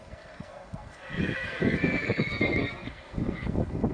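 A horse whinnying: one long, wavering call that starts about a second in and lasts about two seconds, over irregular low thumps and rumble.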